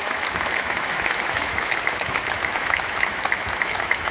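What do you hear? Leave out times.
Audience applauding: dense, steady clapping from a full concert hall.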